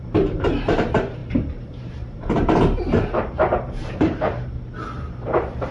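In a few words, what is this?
knocking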